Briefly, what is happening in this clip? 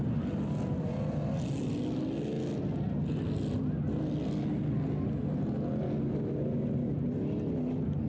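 Light tower's generator engine running at a steady, constant speed close by, a loud unchanging drone, with indistinct speech over it.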